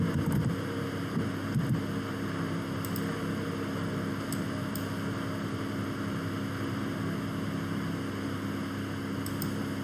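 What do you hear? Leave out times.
Steady low electrical hum.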